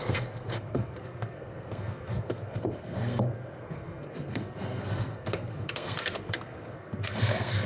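Hands handling and turning a cardboard smartphone box, making scattered small clicks, taps and scrapes against the box, with a longer scratchy rasp about seven seconds in.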